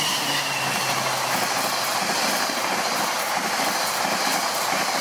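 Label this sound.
train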